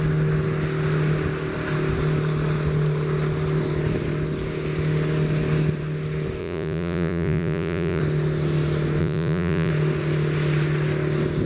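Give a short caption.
Motorboat engine running steadily at speed, a constant low hum over the splashing rush of the wake, with wind buffeting the microphone.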